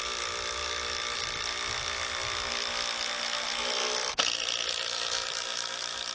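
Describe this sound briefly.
Cordless impact driver hammering a long 8.5-inch screw through a wooden cross post into a fence post, under sustained load.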